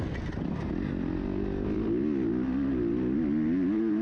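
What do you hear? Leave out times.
Kawasaki KX250X four-stroke single-cylinder dirt bike engine, heard on board while riding a trail. Its pitch rises and falls again and again as the throttle is opened and rolled off.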